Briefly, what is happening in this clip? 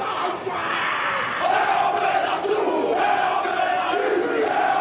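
Chiefs rugby players performing a haka: many men's voices chanting and shouting in unison in loud, held phrases, over crowd noise.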